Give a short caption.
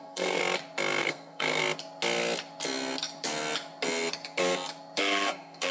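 Floppy disk drive's stepper motor buzzing out a tune.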